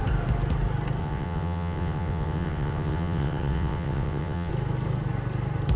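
Motorcycle engine running steadily at low speed over a rough dirt road, with a few rattling knocks from the bumps near the start and near the end.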